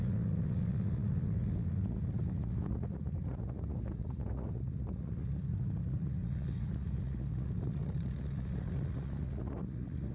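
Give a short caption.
Vintage piston-engined fighter aircraft engines running loudly at close range, a steady deep note.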